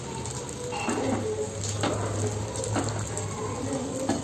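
Paddu batter poured from a ladle into the hot, oiled cups of a cast paddu pan, faintly sizzling, with a few light clicks about once a second.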